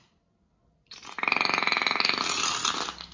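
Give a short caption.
Rubber balloon being squeezed, forcing thick liquid and air out through its narrow neck: a short sputter.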